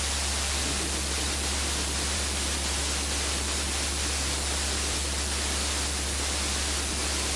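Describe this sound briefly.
CNC stone router cutting a sink opening in a marble slab, its spindle-driven cutter grinding through the stone under a water coolant spray: a loud, steady hiss.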